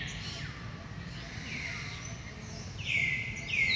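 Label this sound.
animal calls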